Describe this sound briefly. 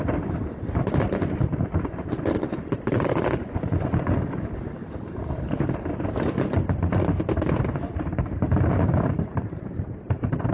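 Aerial fireworks shells bursting in a dense barrage.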